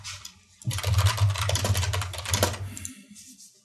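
Computer keyboard keys clicking in quick succession, faint, starting about a second in and stopping near the three-second mark.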